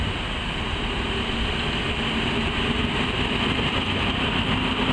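Fiat ALn 668 diesel railcars pulling out and passing close by: a steady diesel engine hum over the rumble of wheels on the rails, growing slightly louder.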